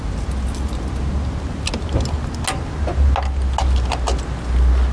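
Ratchet, extension and spark plug socket clicking and clinking as a spark plug is snugged down and the tools are worked out of the plug well. It is a handful of sharp, irregular metal clicks in the second half, over a low steady rumble.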